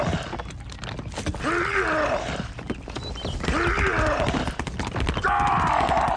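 A gruff voice straining and groaning with effort four times, each about a second long and about two seconds apart: the dubbed sound of heavy pushing.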